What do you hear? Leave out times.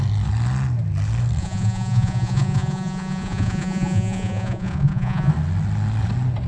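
Several demolition-derby compact cars' engines running together, revving up and down so that their pitch keeps rising and falling, loud and steady throughout.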